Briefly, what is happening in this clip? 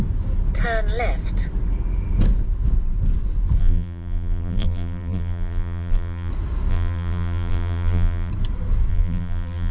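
Car interior sound while driving: a steady deep rumble of engine and tyres, with the engine note rising several times as the car accelerates.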